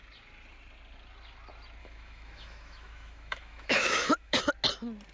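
A person coughing: one loud cough about three and a half seconds in, followed by three or four shorter coughs, over a steady low hum.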